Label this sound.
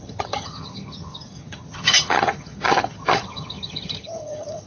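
wok utensil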